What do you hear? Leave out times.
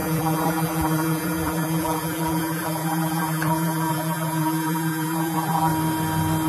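Spindle motor of a homemade CNC router running with a steady hum and a high whine while its engraving bit mills a copper-clad circuit board.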